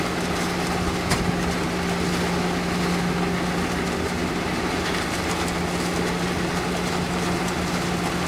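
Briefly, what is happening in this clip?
Engines of a self-propelled grape harvester and a nearby tractor running steadily with a constant hum.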